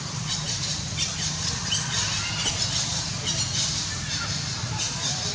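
Birds chirping in short high calls, several a second, over a steady low hum.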